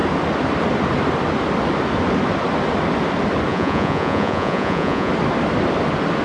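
Steady rush of a flowing mountain river: an even, unchanging hiss of running water with no distinct events.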